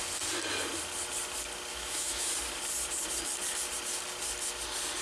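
Cloth rag rubbing leather conditioner into a leather handle: a faint, soft swishing in quick, short back-and-forth strokes, several a second.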